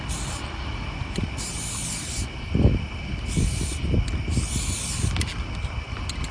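Aerosol spray-paint can hissing in about five short bursts, each under a second long, as letters are sprayed onto the painted rock. A steady high tone and a low rumble with a few bumps run underneath.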